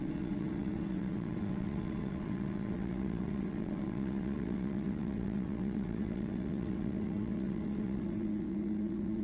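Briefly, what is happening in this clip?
Pushback tug's engine running steadily as it pushes an airliner back on a towbar: a loud low hum with several steady tones that slowly rise in pitch.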